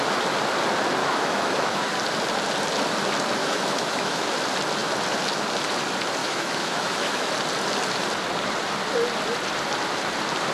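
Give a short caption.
Heavy downpour: rain pouring down in a steady, even hiss.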